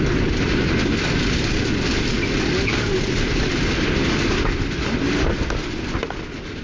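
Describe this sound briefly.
Steady din of a crowded exhibition hall.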